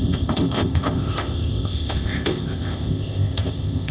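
A few light metallic clicks and clinks of a socket, extension and breaker bar being worked on a seized brake caliper bolt, over a steady low hum. The bolt does not break loose.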